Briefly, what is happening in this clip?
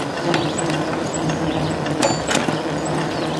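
Genesis 26-inch bicycle rolling along.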